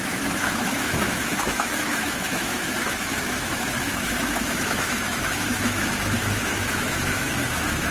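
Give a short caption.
Steady rushing and splashing of water in a koi pond, its surface churned by the feeding fish.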